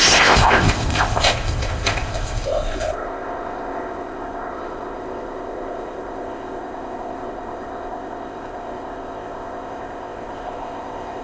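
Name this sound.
crash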